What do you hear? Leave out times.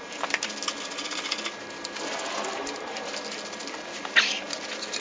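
Socket ratchet clicking in quick runs of ticks, several times over, as tight nuts are worked loose, with a few sharper metal clinks between the runs.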